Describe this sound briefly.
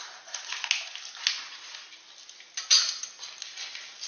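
A utensil clinking and scraping against a mixing bowl, with irregular light knocks, as raisins are stirred into an egg custard mix.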